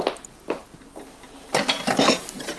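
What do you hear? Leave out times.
Kitchen utensils and dishes clinking and clattering: a few separate light knocks.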